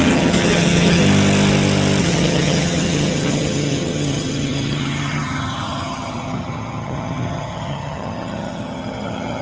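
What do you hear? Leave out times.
O.S. 95 four-stroke engine of a radio-controlled de Havilland Gipsy Moth model running as it taxis over grass, its pitch rising and falling several times as the throttle is worked.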